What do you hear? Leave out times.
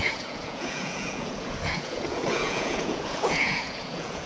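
Wind buffeting the microphone over the steady wash of sea waves.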